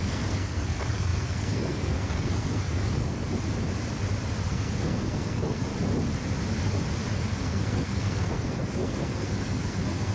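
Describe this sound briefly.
Double-stack intermodal freight cars rolling past over a railway bridge: a steady rumble of wheels on rail, mixed with wind buffeting the microphone.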